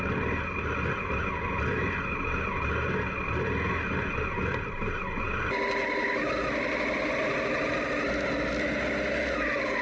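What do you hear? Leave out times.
Honda Africa Twin parallel-twin motorcycles riding off-road, engines running and revving unevenly as they churn through mud.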